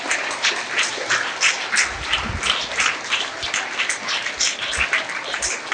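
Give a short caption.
Audience applauding: many hands clapping in a dense, irregular patter throughout.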